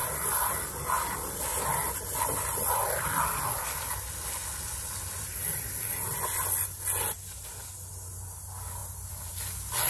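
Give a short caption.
Garden hose spray nozzle hissing, its water spattering onto a clear plastic yurt window panel as it is rinsed clean.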